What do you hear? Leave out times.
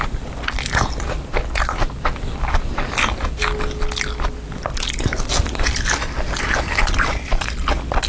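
Close-miked biting, crunching and chewing of Cheetos-crusted rice paper rolls: a steady run of sharp crunches with chewing between bites.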